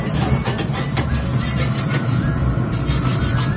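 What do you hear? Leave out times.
Metal tongs and a spatula clicking and scraping on a pellet smoker's grill grates, with scattered sharp clicks over a steady low mechanical hum.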